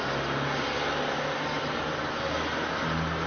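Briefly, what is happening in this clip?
Road traffic.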